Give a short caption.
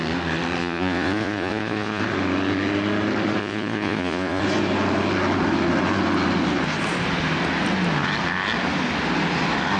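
A field of motocross bikes running together, engines revving hard and accelerating as a pack, with the engine notes rising and falling again and again through throttle changes and gear shifts.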